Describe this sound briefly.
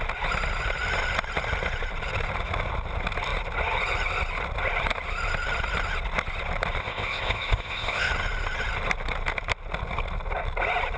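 Traxxas Bandit RC buggy with a brushless motor driving fast over dirt, heard from a camera mounted on the car: a loud, steady rough noise of tyres on the ground and the chassis shaking.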